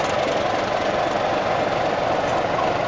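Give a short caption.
Coaches rolling out past the platform.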